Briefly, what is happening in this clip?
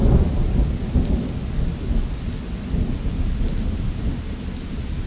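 Steady rain falling.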